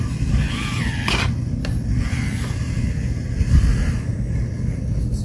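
Axial SCX24 micro RC rock crawler climbing rock: its small electric motor and gears whine, the pitch rising and falling with the throttle, with tyres scraping on the stone and a few sharp clicks.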